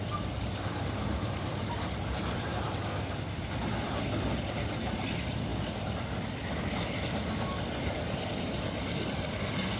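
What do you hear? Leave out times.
CSX freight train of empty gondola cars rolling past, its steel wheels clattering on the rails over the steady drone of its GE diesel locomotives working.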